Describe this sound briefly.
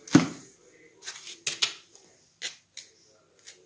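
A thin plastic cup of potting soil being handled.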